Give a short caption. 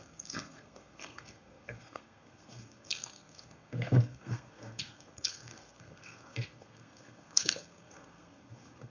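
A person chewing a mouthful of rice and fried fish eaten by hand, with many small wet mouth clicks and smacks.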